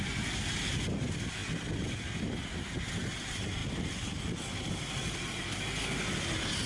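Engine of a small tracked rice-sack carrier running steadily under load as it crawls through deep mud, with a fast low pulsing from the engine.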